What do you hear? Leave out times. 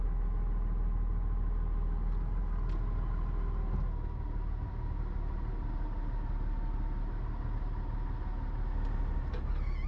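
Tractor engine running steadily, heard from inside the cab, with a steady whine over its low drone.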